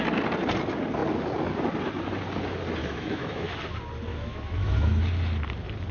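Pickup truck's front plow blade pushing heavy wet slush, a steady rushing scrape. About four and a half seconds in, the truck's engine rumble comes up low and steady as it pulls away.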